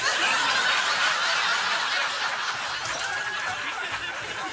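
Theatre audience laughing, loudest in the first couple of seconds and then slowly dying down.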